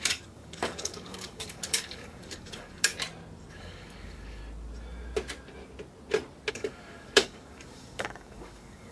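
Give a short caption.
Clicks and knocks of metal and plastic parts as a copier fuser unit is handled and reassembled by hand.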